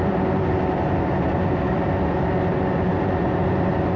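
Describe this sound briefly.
Boat's engine running steadily: a loud, even drone with several held tones over a low rumble, heard on board.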